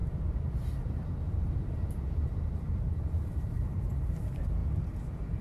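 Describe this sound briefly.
A Tokaido Shinkansen bullet train running at speed, heard from inside the passenger cabin as a steady low rumble.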